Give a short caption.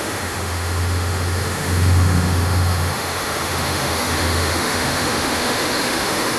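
A GM 3800 Series II 3.8-litre pushrod V6 idling quietly under an open hood.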